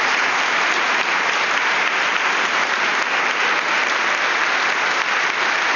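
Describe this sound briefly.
Audience applauding steadily, a dense, even clapping that goes on without a break.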